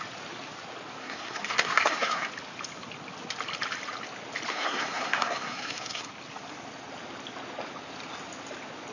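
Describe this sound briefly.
Water trickling over rocks.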